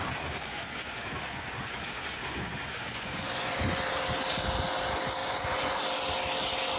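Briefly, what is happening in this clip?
Pressure-washer jet hissing as it blasts dirt and rust off a cast-iron Singer sewing machine treadle base.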